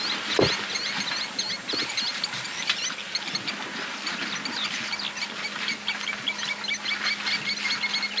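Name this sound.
chirping animals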